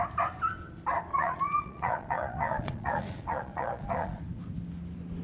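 Three-month-old Malinois puppy yapping in a quick string of short, high-pitched barks and yips, about three a second, stopping after about four seconds.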